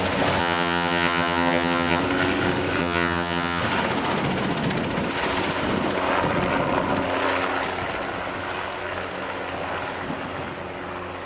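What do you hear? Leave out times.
Large lift helicopter flying with a rooftop HVAC unit slung on a long cable beneath it.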